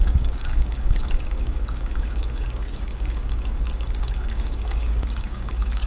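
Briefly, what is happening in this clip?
Water trickling and splashing steadily from a bamboo spout into a small pond.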